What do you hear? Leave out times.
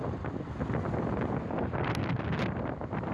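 Wind buffeting the microphone with a steady, heavy rumble, over the sound of road traffic as cars drive past.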